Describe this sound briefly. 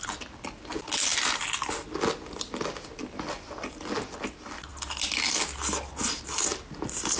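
Close-up eating: a crunchy orange hard taco shell with cheese sauce is bitten and chewed.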